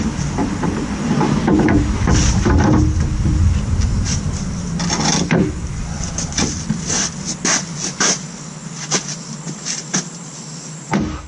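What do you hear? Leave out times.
Wooden shelf boards knocking and clattering against the wooden frame of a display-shelf tower as they are fitted snugly onto its crosspieces: irregular wood-on-wood knocks in clusters.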